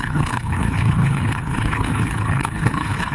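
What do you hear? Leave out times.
Engine of a radio-controlled model Piper running, heard from on board. Its pitch rises and falls as the throttle is worked through low flight and the run across the grass, with wind rushing over the microphone.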